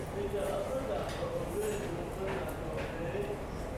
Frank Sinatra Restaurant at the Hebrew University